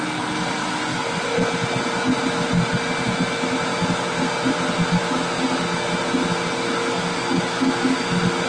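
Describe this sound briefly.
A vacuum cleaner running steadily.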